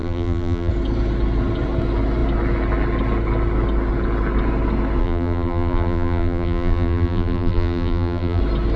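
Large cargo helicopter hovering with a slung load, its rotors and turbine engines making a steady drone with a deep rumble and a constant hum.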